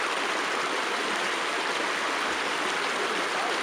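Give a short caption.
Shallow creek water rushing steadily over rocks and a tangle of branches, an even, constant hiss.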